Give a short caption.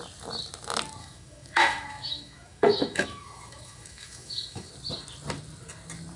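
Metal balloon whisk mixing cake batter in a bowl, the wires giving irregular sharp clicks and knocks against the bowl.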